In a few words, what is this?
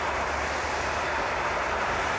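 jet engine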